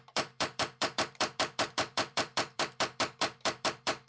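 Rapid semi-automatic fire from a Ruger PC Carbine fitted with a muzzle brake: an even string of shots at about five a second, stopping shortly before the end.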